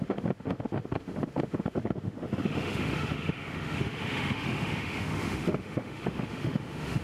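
Wind buffeting the microphone aboard a sailboat under way, in quick gusty thumps. About two seconds in, a steady rushing noise sets in over it.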